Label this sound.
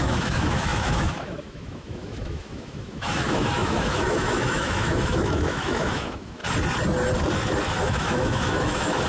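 power saw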